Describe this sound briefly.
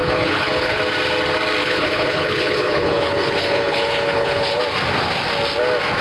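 Steam locomotive's chime whistle blowing two long blasts, with a few short wavering notes between them.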